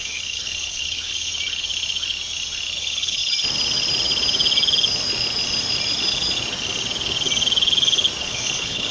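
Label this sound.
cricket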